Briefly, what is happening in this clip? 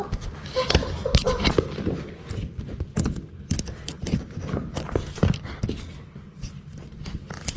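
A Labrador Retriever puppy nosing and mouthing a GoPro camera up close: irregular clicks, knocks and scrapes on the camera housing with fur rubbing against the microphone.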